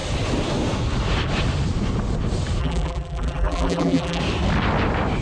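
Wind buffeting the microphone of a helmet or chest camera riding downhill, over the hiss of a Jones Hovercraft splitboard sliding and turning through snow, the hiss swelling and fading every second or so.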